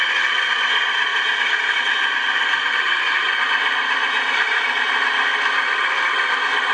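Radio-controlled model Scania truck running, a steady engine-like drone and whir that holds the same pitch and loudness throughout.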